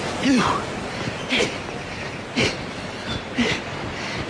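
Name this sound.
human voice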